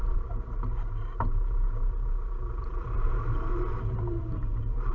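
Zetor Proxima tractor's diesel engine running steadily under way, heard from inside the cab as a low drone, with one sharp knock about one and a half seconds in.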